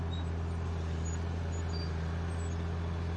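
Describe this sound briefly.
Crawler bulldozer's diesel engine running steadily with a low, even hum as it pushes brush and soil.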